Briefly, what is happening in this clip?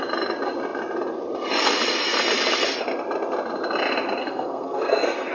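Freight wagons rolling past on a curved track: a steady rumble of wheels on rail.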